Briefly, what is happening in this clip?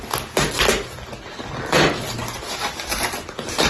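Packaging being pulled and torn open by hand: a handful of sharp crinkling, ripping noises.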